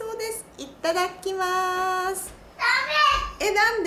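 A woman speaking Japanese in a high, lively voice. She holds one long steady note about halfway through, then a louder, higher exclamation near the end.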